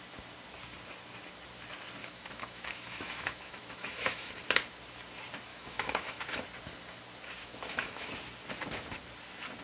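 Paper rustling and light taps from handling an album's printed booklets and cardboard box, with a sharp tap about four and a half seconds in.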